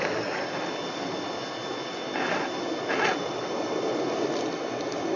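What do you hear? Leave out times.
Axial SCX6 1/6-scale RC rock crawler's electric motor and drivetrain running steadily as it climbs over tree roots.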